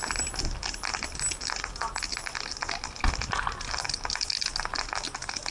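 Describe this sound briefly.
Fireworks going off: sharp cracks and pops at irregular intervals, several coming in quick clusters, from a fountain and small aerial shells.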